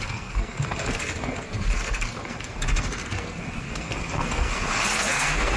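Vehicle crossing a river bridge: a low rumble with rapid mechanical clicking and rattling, and a rush of wind noise near the end.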